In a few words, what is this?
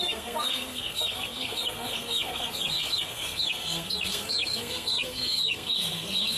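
chicks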